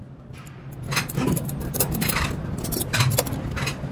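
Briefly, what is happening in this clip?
Stainless steel forks and knives clinking against one another as they are pushed into neat overlapping rows on a tablecloth.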